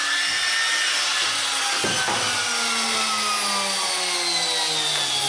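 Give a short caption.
Trim router running at full speed.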